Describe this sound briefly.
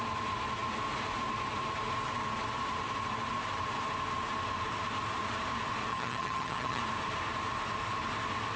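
Cockpit noise of a two-seat Lockheed F-104 Starfighter in flight: a steady rush of air and jet engine, with a constant high whine over it.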